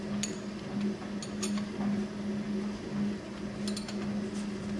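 A few sharp metal clicks and clinks as the levers and handles on a Bridgeport milling machine head are worked by hand, over a steady low hum that swells about once a second.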